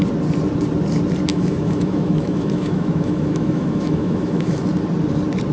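A steady low hum in the room, with faint scattered ticks and light scrapes from fingers working the clay piece loose from a plate.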